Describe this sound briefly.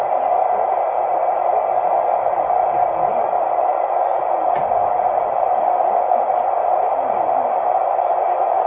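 CB radio receiver putting out steady, muffled static hiss on an open channel, with a few faint clicks.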